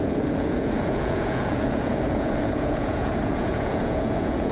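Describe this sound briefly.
BMW M4 Competition driving on an unpaved road.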